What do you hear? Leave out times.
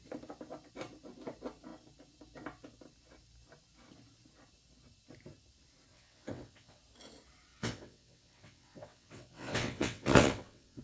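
Steel adjustable wrenches clinking and clanking against the lawn tractor mower deck's steel bracket as they are fitted and levered to bend the bent bracket straight.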